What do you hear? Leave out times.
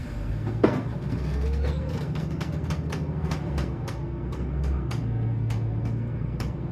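City bus heard from inside.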